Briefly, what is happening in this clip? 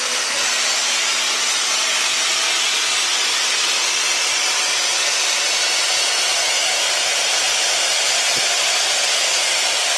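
Metal lathe running steadily, turning a sheet-metal Lily vortex impeller held in its chuck: an even, unbroken whirring noise over a constant low hum.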